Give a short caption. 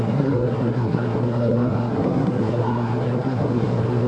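Steady, loud jet engine and rushing airflow heard from inside the cockpit of a CT-114 Tutor jet trainer in level formation flight, its single turbojet running at a constant setting with a low hum underneath.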